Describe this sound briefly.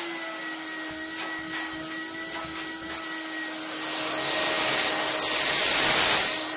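Canister bench vac (small shop-vac type) running with a steady motor whine.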